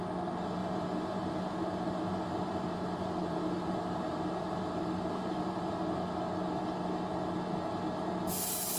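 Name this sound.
airbrush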